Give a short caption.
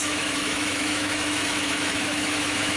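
Electric motor of a belt-driven wood lathe running with a steady hum.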